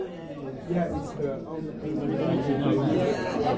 Pub U kruhu evening: Palackého street